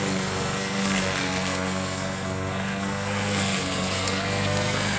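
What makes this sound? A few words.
lawn mower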